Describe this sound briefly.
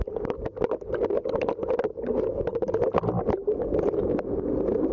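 Underwater ambience heard through a camera's waterproof housing: a steady muffled rush of water with many small clicks and crackles.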